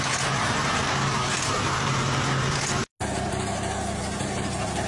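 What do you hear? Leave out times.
Small engine of a walk-behind rice reaper-binder running steadily.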